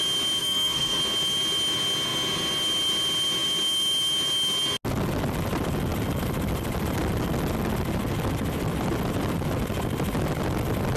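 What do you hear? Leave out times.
CH-46E Sea Knight tandem-rotor helicopters in flight, heard from aboard: rotor and engine noise with a steady high turbine whine. The sound changes abruptly several times.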